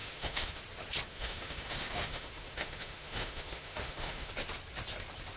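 Flower stems and leafy foliage rustling and crackling as alstroemeria stems are pushed into a dense arrangement, with irregular soft clicks and taps.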